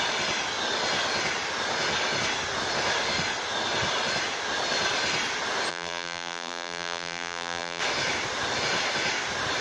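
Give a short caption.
Passenger coaches of a train rolling past at speed: a steady, loud rush of wheel-on-rail noise with a regular repeating beat.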